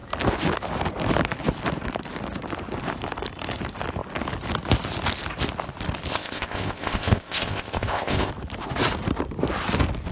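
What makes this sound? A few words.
plastic bag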